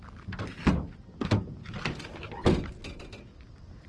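Ford F-150 pickup tailgate being unlatched and lowered and the bed cover lifted: a run of clunks and knocks, the heaviest about two seconds in.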